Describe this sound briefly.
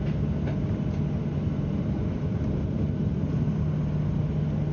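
Boeing 737-800 cabin noise as the airliner rolls along the runway: its CFM56 jet engines and wheel rumble make a loud, steady low roar with a steady low hum.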